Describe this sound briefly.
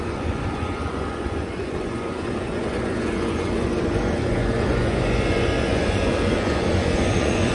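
Rooftop HVAC unit running.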